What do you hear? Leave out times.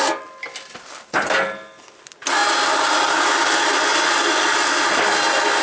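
Radio-controlled electric winch on an ATV bale trailer running and winding in its line, a steady motor-and-gear whine.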